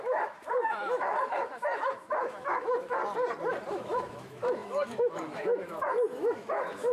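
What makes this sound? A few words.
dog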